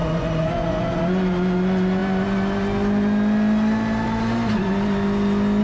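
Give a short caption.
Hyundai i30 N TCR race car's turbocharged 2.0-litre four-cylinder engine running hard under throttle, heard from inside the cockpit. Its note climbs slowly.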